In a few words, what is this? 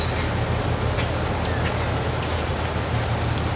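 birds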